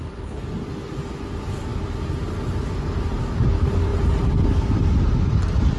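Wooden motorboat's engine running steadily, with wind buffeting the microphone; the engine and wind noise get louder about three and a half seconds in.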